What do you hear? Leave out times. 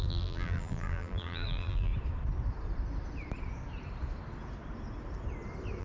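Wind buffeting the microphone with an uneven low rumble.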